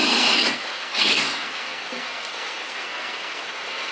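Handheld power drill driven into wooden shelf framing in two short bursts: the first lasts until just before a second in, the second is briefly run about half a second later, its motor whine rising.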